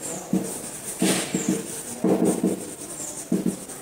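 Marker pen squeaking on a whiteboard in a run of short strokes as a word is written.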